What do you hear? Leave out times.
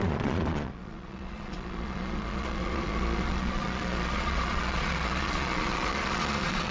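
Rear-loading refuse truck's Terberg bin lift cycling a wheelie bin: repeated clanks and bangs of the bin and lift over the truck's diesel engine running.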